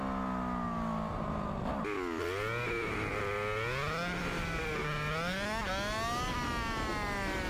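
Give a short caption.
Motorcycle engine revving up and down through the gears over wind and road noise, heard from the rider's seat. The stretch is fast-forwarded, so the engine's pitch swings quickly.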